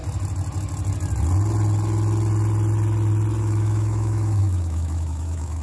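Monster truck engine running with a deep drone, revved up about one and a half seconds in, held high for about three seconds, then dropping back to a lower rumble.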